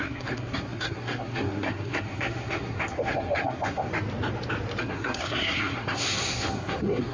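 Golden retriever panting close to the microphone in quick, even breaths, about four a second, with a short louder hiss of breath about six seconds in as its nose comes right up to the microphone.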